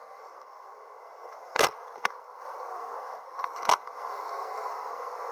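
Whitewater rapid rushing around a kayak, the rush growing louder as the boat drops into the rapid. Sharp knocks come about one and a half seconds in, again just after, and once more about three and a half seconds in.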